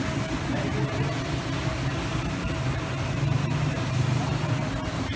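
High-pressure water jet hissing steadily as it sprays a motorcycle's rear wheel, chain area and side panels, over a steady low engine hum.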